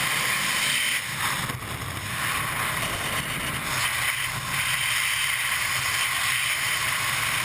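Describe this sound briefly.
Loud, steady wind rush over a helmet-mounted camera in skydiving freefall.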